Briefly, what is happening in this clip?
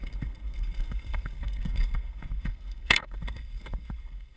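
Mountain bike riding down a rough dirt and rock singletrack: a steady low wind rumble on the microphone with a continuous rattle and clatter of the bike over the uneven ground.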